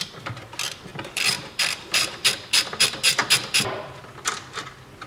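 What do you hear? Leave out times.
Socket ratchet clicking in quick runs of strokes while the top 13 mm alternator bolt is backed out.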